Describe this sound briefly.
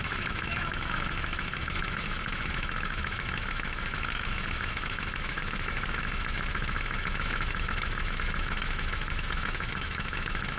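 Small go-kart engine idling steadily, with a few brief low thumps.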